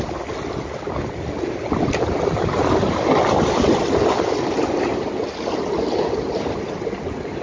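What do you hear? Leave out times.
Small waves splashing and washing against concrete breakwater blocks, rising and falling unevenly.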